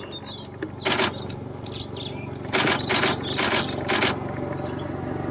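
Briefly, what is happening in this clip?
Great spotted woodpecker pecking at a weathered wooden fence rail.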